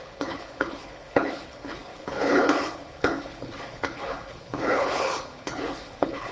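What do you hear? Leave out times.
A metal spatula scraping and stirring around a metal cooking pot while minced aromatics and turmeric fry in oil with a low sizzle. Short scrapes come one after another.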